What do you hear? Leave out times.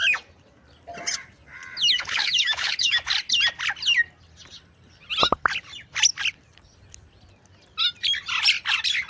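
Common mynas and house crows calling as they feed.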